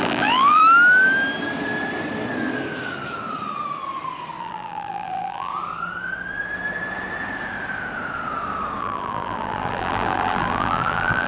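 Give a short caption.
A loud diesel fire engine pulls away.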